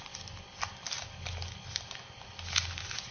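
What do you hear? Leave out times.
Small clear plastic bag of spare earphone ear tips being handled and crinkled between the fingers.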